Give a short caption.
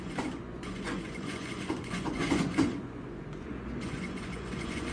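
Sewing machine stitching a pocket flap in place through jacket fabric. It runs in stretches.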